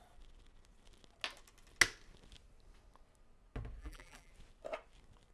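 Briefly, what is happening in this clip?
Tabletop handling sounds.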